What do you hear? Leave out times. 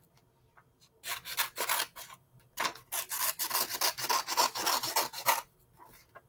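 Scissors cutting long strips of plain white paper.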